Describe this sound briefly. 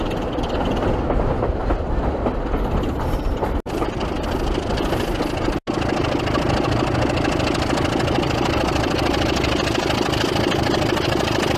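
A diesel locomotive running steadily.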